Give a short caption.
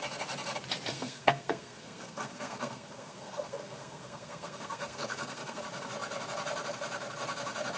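Pencil scratching across paper in repeated shading strokes, with short pauses and a couple of light ticks.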